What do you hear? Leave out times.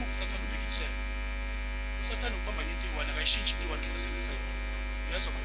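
Steady low electrical mains hum, with faint, scattered small sounds and distant voice fragments over it.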